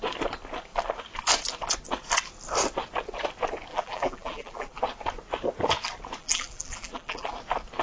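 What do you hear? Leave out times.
Close-miked mouth sounds of eating spicy braised intestines: continuous wet chewing and biting with rapid sticky clicks, broken by a few longer slurps as strands are sucked in.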